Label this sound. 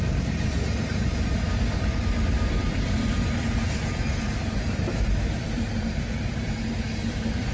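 freight train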